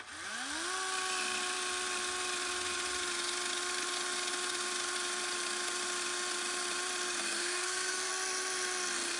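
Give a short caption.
DeWalt DCCS620 20-volt brushless battery chainsaw cutting a wooden post: a steady electric motor whine that rises in pitch as it spins up and sags slightly when the chain bites.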